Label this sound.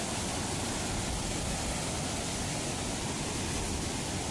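stream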